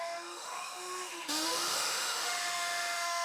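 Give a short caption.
Electric router running at speed as it cuts a shallow inlay recess in a cherry board.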